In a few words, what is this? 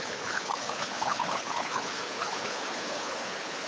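dog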